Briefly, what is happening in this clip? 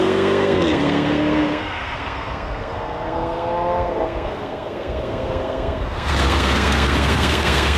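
Twin-turbo V8 performance SUVs, a Lamborghini Urus among them, accelerating hard: the engine note climbs and drops back at each upshift, several times over.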